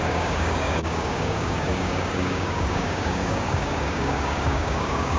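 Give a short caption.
Steady rushing and splashing of waterpark water.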